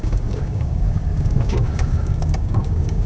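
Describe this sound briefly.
Car driving slowly, heard from inside the cabin: a steady low rumble of engine and tyres, with scattered light clicks and knocks.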